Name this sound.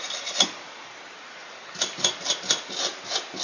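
clatter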